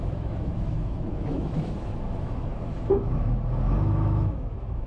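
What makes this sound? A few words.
boat engine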